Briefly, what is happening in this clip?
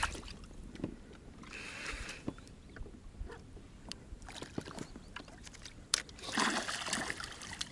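Irregular knocks, rustles and clicks of fishing gear being handled in an inflatable boat.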